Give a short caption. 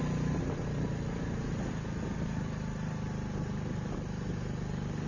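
Motorcycle engine running steadily while the bike is ridden along the road, with a steady rush of wind and road noise.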